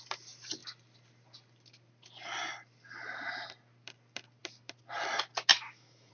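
Close-up handling noise from a person signing and holding a flash card: scattered soft clicks and rustles, with several breathy exhalations, over a low steady hum.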